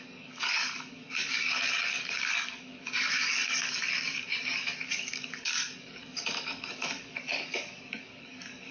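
Dry dog kibble being scooped by hand and with a plastic cup, the pellets rustling and rattling in bursts. Later a few separate sharp clicks follow as single pieces drop into the cup.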